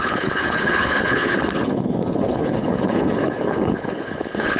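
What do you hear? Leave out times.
Wind rushing over a bicycle-mounted camera microphone, with tyre noise from a bicycle rolling on a paved path.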